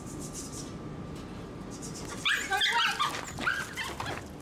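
Terrier giving short, high yips and whines in quick clusters, starting about halfway through and loudest for the first second of them.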